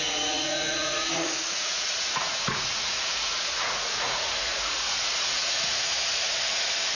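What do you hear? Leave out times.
Handheld angle grinder cutting the edge of a ceramic floor tile: a steady grinding hiss over the motor's whine, which slides down in pitch as the blade is pressed into the tile. The cut runs in two long passes.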